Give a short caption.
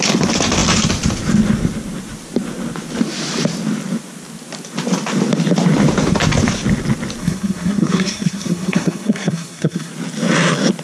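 Close handling noise: fleece clothing brushing and rustling against the microphone in uneven bursts, with scattered light taps and clicks.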